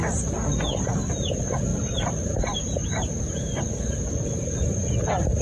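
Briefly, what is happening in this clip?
Frogs calling.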